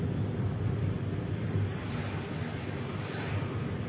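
Steady low rumble of road and engine noise from a car driving along a road.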